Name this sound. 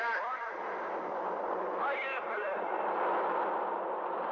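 rocket launch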